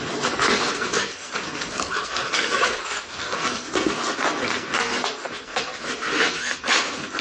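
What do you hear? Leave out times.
Packaging being handled as an item is worked out of a tightly wrapped parcel by hand: irregular rustling and crinkling with scattered small crackles and light knocks.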